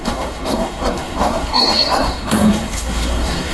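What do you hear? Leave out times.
Large tailor's shears cutting through cotton shirt fabric on a cutting table: a run of soft, irregular snips.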